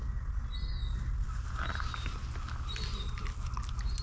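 Outdoor ambience: a steady low rumble, with short high chirps about once a second and a few light clicks near the middle and the end.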